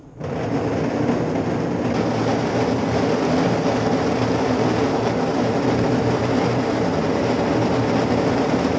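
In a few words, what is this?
machine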